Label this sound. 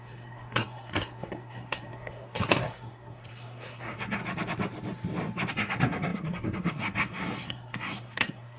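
card scraper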